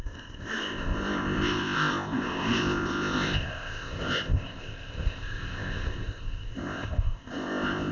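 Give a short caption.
Yamaha motocross bike's engine revving up and down as it is ridden around a dirt track, the pitch climbing and falling again and again with the throttle and gear changes.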